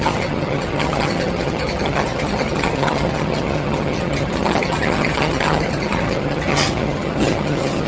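Plastic marker pens clicking and clattering lightly against a wooden desk as they are sorted by hand: a few scattered sharp taps over a steady background hum.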